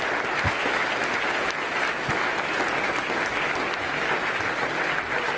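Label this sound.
audience applause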